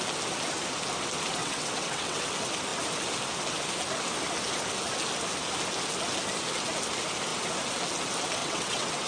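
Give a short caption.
Steady rain.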